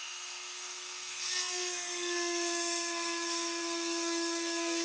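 Hand-held rotary tool with a small grinding-stone bit running at speed, grinding into a flanged bronze gearbox bush to deepen a notch that was cut too shallow. It starts at once and keeps a steady high whine over the hiss of the bit on the bronze.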